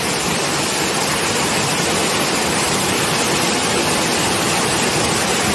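Waterfall plunging from a high rock cliff: a steady, even rush of falling water.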